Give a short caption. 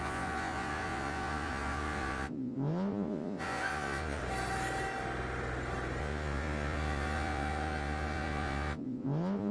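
Kubota L3901 tractor's three-cylinder diesel engine running steadily under load while it works the front loader.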